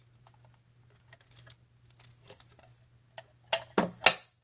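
Clear plastic cube display case being handled and opened: light scattered clicks and taps, then three or four loud sharp plastic clacks near the end as the case comes off the cube.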